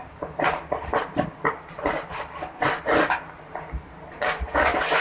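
A utility knife blade scraping and slicing at the tape of a tightly wrapped parcel: a string of short, uneven scratching strokes, the loudest about four and a half seconds in.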